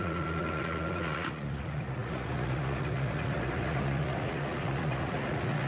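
5.7L MerCruiser V8 running at a fast idle, shifted into gear about a second in: a steady whine cuts off, the revs sag slightly under load, and the propeller churns the water in the test barrel with a loud rushing, splashing noise over the engine.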